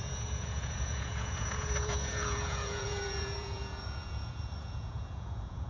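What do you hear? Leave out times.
Twin-motor radio-controlled model OV-10 Bronco throttling up for takeoff.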